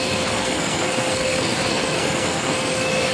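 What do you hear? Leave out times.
High-speed CNC spindle at 24,000 rpm milling aluminium-silicon alloy with a 45° V-insert engraving tool.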